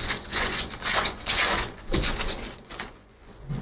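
Foil trading-card pack wrapper being torn open and crinkled by hand, a quick run of rustling tears over the first two seconds, then quieter handling.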